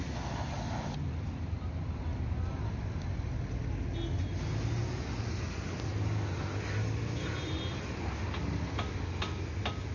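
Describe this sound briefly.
Pressure washer running with a steady low hum while its water jet hisses against a car's body and wheels, over passing road traffic.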